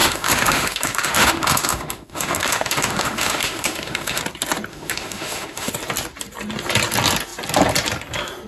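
Plastic vacuum-seal bag crinkling and kitchen tongs clicking as a cooked pork fillet is pulled out of the bag; a dense run of irregular clicks and rustles that dies down about eight and a half seconds in.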